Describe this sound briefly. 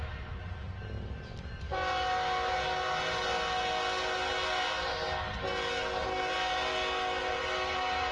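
Diesel freight locomotives (GE AC4400s) approaching with a deep, steady rumble.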